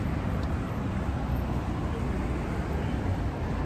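Steady city street noise of passing traffic: an even low rumble with no distinct events.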